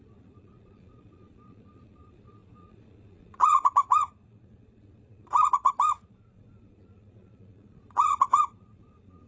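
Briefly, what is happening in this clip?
Zebra dove (perkutut) cooing.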